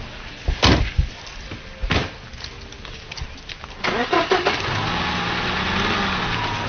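Two car doors slam shut about a second and a half apart, then a car engine starts about three and a half seconds in and keeps running steadily.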